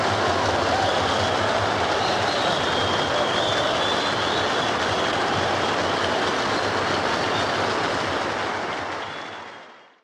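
Audience applauding steadily after the concerto's final chord, fading out near the end.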